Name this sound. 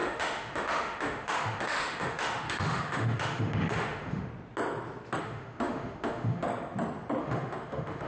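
table tennis ball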